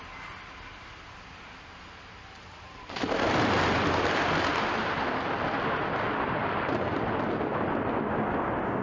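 Steady rain hiss, then about three seconds in a sudden loud thunderclap that keeps rumbling on.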